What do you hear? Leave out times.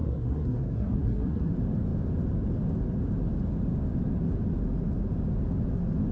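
Steady low rumble inside an airliner cabin as the jet taxis on the ground: engine hum and rolling noise, with a faint steady high whine above it.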